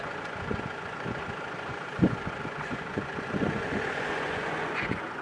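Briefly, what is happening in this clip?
A vehicle engine running steadily.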